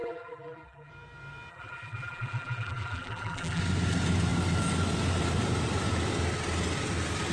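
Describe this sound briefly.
Level crossing warning bell ringing in a quick repeating pattern.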